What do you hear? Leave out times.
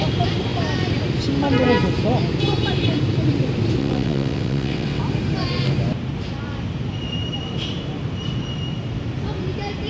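City street traffic with a steady low hum and horns tooting, under the chatter of people nearby.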